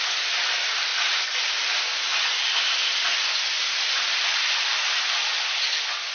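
A shower head spraying water onto potted houseplants in a bathtub: a steady hiss of falling water that fades out near the end.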